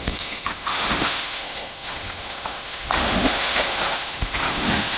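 Shallow creek water sloshing and splashing as a fishing sieve is worked through it.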